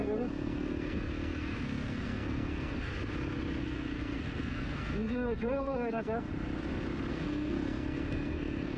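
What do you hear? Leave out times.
Dirt bike's single-cylinder engine running steadily at moderate revs over a rough trail, its pitch drifting up and down with the throttle.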